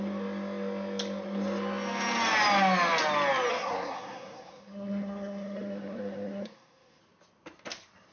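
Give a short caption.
Bosch MUM5 stand mixer whisking cream.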